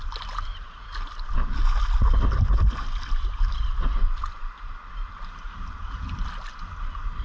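River water flowing and sloshing around a wader, with irregular bumps and splashes of movement in the water, loudest about one and a half to two and a half seconds in.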